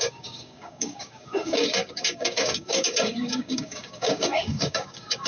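A quick run of small clicks and taps from fingers working a thin wire onto a metal terminal inside an opened rice cooker, bunched together between about one and a half and three and a half seconds in.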